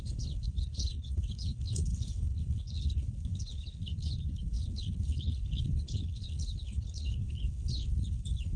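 Small wild birds chirping busily outdoors, many short high calls a second, over a steady low rumble.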